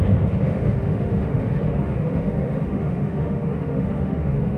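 Steady low rumble of a car on the move, heard from inside the cabin: engine and tyre noise on the road.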